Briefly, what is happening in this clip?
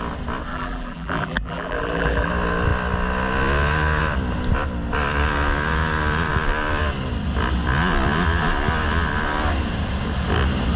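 Dirt bike engine heard from the rider's own helmet camera, revving up and down through the gears on the track, its pitch climbing and dropping again and again.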